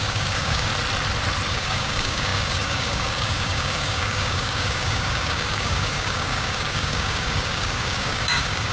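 Short ribs, cauliflower and chilies sizzling steadily in a pot now that the cooking water has dried up, over a low steady hum. Two short clicks near the end.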